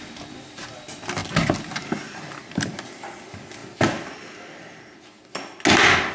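A door being opened, with a few knocks and thuds as someone walks through into a small wooden room, then the door banging shut about five and a half seconds in, the loudest sound, with a short ringing tail.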